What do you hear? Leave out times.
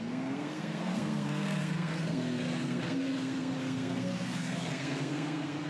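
Ferrari race cars' engines at racing speed, one car after another passing through the corner. Their pitch climbs and drops in steps as the drivers shift gears, loud and continuous.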